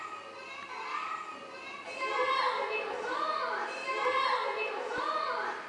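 High children's voices calling out in play, with rising-and-falling cries about once a second that grow louder about one and a half seconds in.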